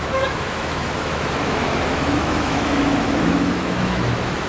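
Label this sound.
road traffic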